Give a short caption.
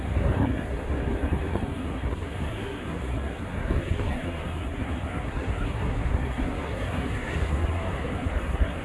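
Wind buffeting the microphone with steady road noise from a motorbike being ridden along a road.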